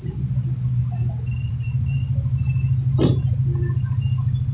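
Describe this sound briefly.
Insects trilling steadily in one high, even tone over a low steady hum.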